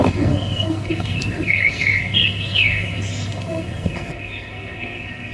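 Birds chirping: many short rising-and-falling chirps, busiest about two to three seconds in, with a brief knock just after the start.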